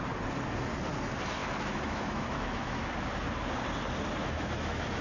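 Steady city road traffic: cars and pickups passing close by, with engine and tyre noise.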